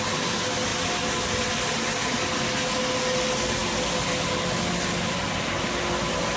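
Compact street sweeper running steadily as it drives along: a constant engine drone with a steady whine over it.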